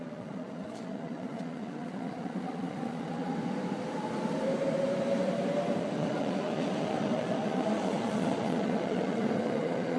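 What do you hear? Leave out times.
Shirasagi limited-express electric multiple unit (681/683 series) running past.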